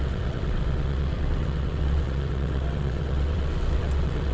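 Rigid inflatable boat under way through choppy water: a steady engine drone over the rush of wind and water.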